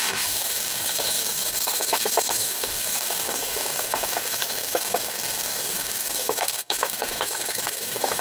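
400-grit sandpaper on a solid hand sanding block stroked back and forth across the machined face of a Ford C6 automatic transmission's aluminium valve body, a steady hiss with a brief pause about six and a half seconds in. The face is being sanded flat to check it for warpage.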